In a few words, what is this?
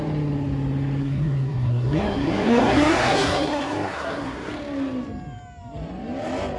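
truck engine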